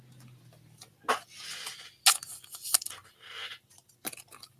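Trading cards and their foil pack wrapper being handled: four faint, sharp crackles with soft rustling between them.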